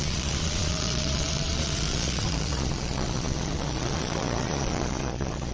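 Steady, loud wind buffeting the microphone over the running noise of a vehicle on the move, with a faint rising tone in the first two seconds.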